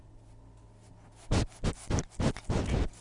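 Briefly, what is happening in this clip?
A cat purring into a tiny handheld microphone held right at its face.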